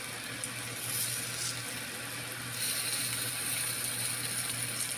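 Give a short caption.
Mussels on the half shell sizzling in butter on a hot stovetop pan over a steady low hum, with a few sharp clinks of metal tongs against the shells and pan.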